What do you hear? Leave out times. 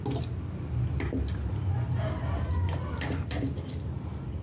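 Close-up eating sounds: a person chewing and biting a plate of stewed beef and soft boiled vegetables, with knife and fork clicking and scraping against the plate many times.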